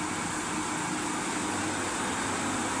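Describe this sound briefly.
Class 150 Sprinter diesel multiple unit pulling out and accelerating past under power, its diesel engines running with a continuous hum over wheel and rail noise.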